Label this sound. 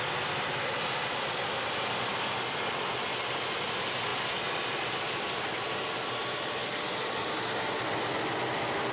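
freight train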